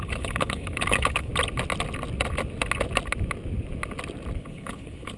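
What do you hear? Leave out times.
Mountain bike descending a rough forest dirt trail at speed: wind rushing over the camera microphone and tyres rumbling over dirt and rocks, with constant clattering and rattling of the bike over bumps.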